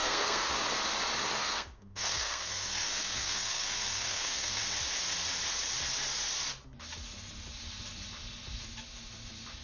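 Compressed-air duster can spraying a steady hissing jet. It cuts out briefly about two seconds in, resumes, then drops abruptly to a much quieter hiss about seven seconds in.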